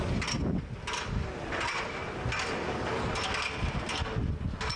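A series of sharp knocks, roughly one every 0.7 s, of firefighters' boots and gear striking the rungs of a metal 24-foot extension ladder during climbing, over wind rumbling on the microphone.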